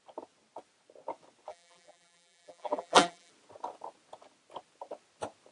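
Small plastic clicks and taps from hands handling the snap-on buttonhole presser foot of a mini sewing machine, with one sharper, louder click about halfway through.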